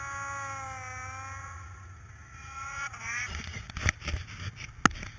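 Arctic Cat 800 snowmobile's two-stroke engine running at a low, slightly wavering speed, then rising briefly in pitch about three seconds in before the engine tone stops. Irregular sharp knocks and clicks follow.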